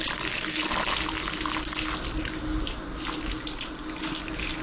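Hot water poured from an electric kettle into a stainless steel bowl over a smoked herring: a steady splashing pour with small drips that gradually tapers off.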